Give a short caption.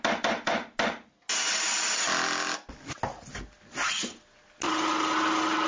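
Woodworking workshop sounds cut together in quick succession: power tools running, sawing and sharp knocks on wood.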